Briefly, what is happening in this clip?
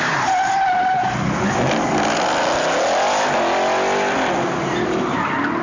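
Chevrolet Silverado SS pickup doing donuts: its V8 revving up and down hard while the rear tyres squeal and skid on the pavement.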